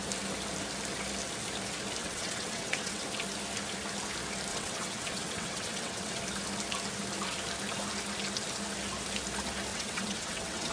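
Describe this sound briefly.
Steady rain falling, many single drops ticking over an even hiss.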